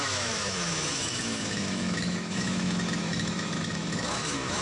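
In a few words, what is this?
brush cutter engine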